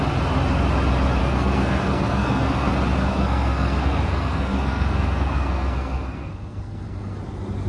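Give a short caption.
Diesel train running by.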